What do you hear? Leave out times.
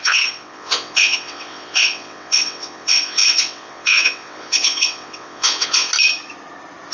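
A metal knife clinking and scraping against glass as minced garlic is scraped off a small glass bowl and stirred into a glass jar of tomato sauce.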